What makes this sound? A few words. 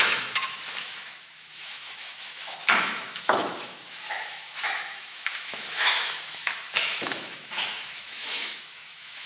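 saw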